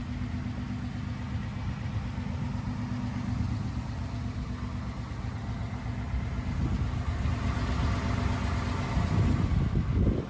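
A 2017 Ford F-150's 5.0-litre V8 idling steadily, with a louder rushing noise building over the last few seconds.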